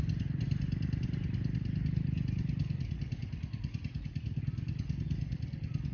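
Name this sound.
engine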